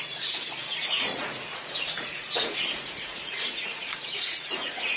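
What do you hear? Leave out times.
Domestic pigeons cooing in repeated low bouts, over steady high chirping of small birds.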